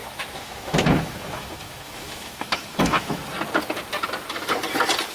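Knocks, bumps and clatter of a heavy lawnmower being lifted and unloaded, with a louder thump about a second in and another about three seconds in.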